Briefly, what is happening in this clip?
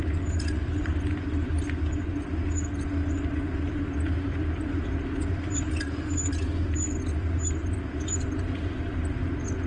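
Steady riding noise from a bike in motion: a continuous low rumble of wind and road, with light rattling and scattered small ticks throughout.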